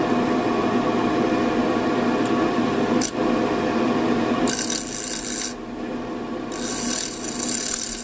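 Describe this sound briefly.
Wood lathe (Laguna 1836) running steadily with a faint hum while a bowl gouge cuts the inside of a spinning dry mesquite bowl.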